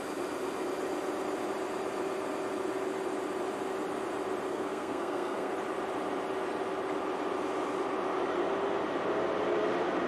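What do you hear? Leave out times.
Diesel engines of an InterCity 125 (HST) Class 43 power car working as the train pulls away from a standstill.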